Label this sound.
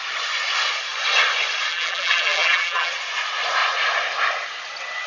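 vehicle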